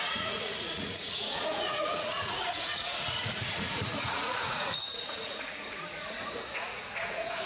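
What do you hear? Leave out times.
Basketball being dribbled and bouncing on a hardwood gym floor, with players and spectators shouting and talking over one another, echoing in a large hall.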